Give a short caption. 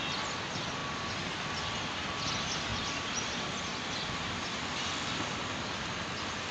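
Steady running noise of a moving vehicle heard from inside.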